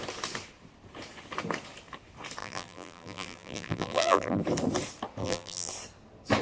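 Glossy gift-wrapping paper crinkling and rustling as it is folded and pressed around a large cardboard carton, in irregular crackles and scrapes.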